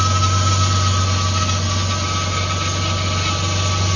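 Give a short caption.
Mercedes-Benz W212 E300's V6 petrol engine idling after a cold start, with the electric secondary air pump whining steadily on top; the pump's running sound is not normal, which the mechanic puts down to wear from long use.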